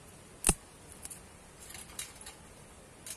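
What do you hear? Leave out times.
Dry twigs snapped by hand into short lengths of kindling: about seven sharp cracks spread out, with rustling of twigs and dry leaves between them.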